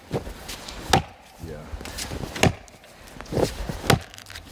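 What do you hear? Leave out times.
Ax chopping into a log lying on the ground.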